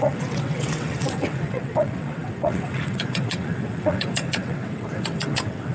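Chickens clucking faintly in the background, short scattered clucks, with several quick sharp clicks in twos and threes in the middle of the stretch.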